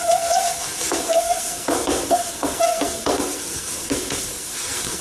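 Chalk writing on a chalkboard: sharp taps as the chalk strikes the board, with short squeaks between them that thin out near the end.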